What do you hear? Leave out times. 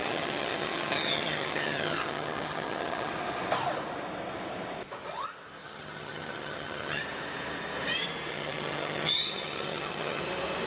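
Hartford HB 3150 CNC milling machine spindle speeding up and slowing down.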